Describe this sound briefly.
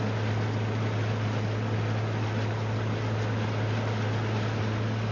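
Boat engine running steadily at speed with a constant low hum, under the rush of water spray along the hull and wind.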